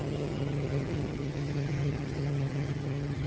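A truck engine idling steadily with a low, even hum, cutting off abruptly just before the end.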